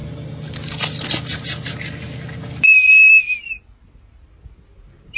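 A golden retriever blowing a small plastic whistle held in its mouth: a single shrill, steady tone, about a second long, sounds twice, the second starting near the end.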